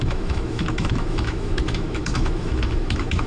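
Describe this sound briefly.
Typing on a computer keyboard: irregular bursts of key clicks while a card is looked up, over a steady low hum.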